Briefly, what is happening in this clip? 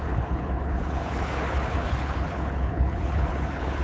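Small waves washing against the rocky shore.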